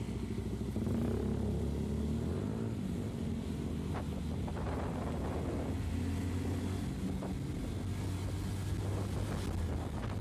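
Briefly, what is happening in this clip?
Motorcycle engine running on the move, a low drone that rises and falls in pitch as the speed changes.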